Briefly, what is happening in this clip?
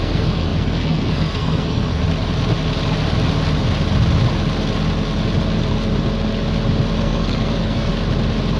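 Heavy rain falling on a moving car, heard from inside the cabin, over the car's low engine rumble and tyres on the wet road.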